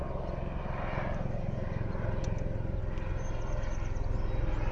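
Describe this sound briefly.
Helicopter flying overhead, its engine and rotor running steadily.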